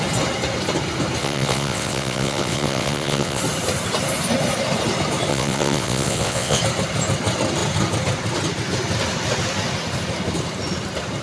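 Indonesian passenger train coaches rolling past on the track at steady speed, a continuous wheel-on-rail noise with faint irregular clicks.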